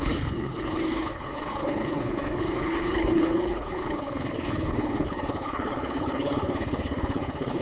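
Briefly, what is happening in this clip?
Single-cylinder four-stroke dirt bike engine running under load, its note rising and easing off repeatedly as the throttle opens and closes.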